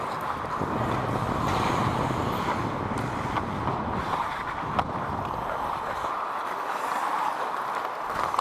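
Ice hockey play on the rink: skate blades scraping and gliding on the ice with a steady rush of noise, scattered sharp clicks of sticks and puck, and a low rumble of air over the microphone that eases off near the end.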